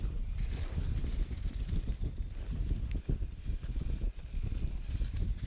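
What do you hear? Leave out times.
Wind buffeting the microphone and tyres rumbling over a dirt trail as a mountain bike descends at speed, a loud, rough, steady roar.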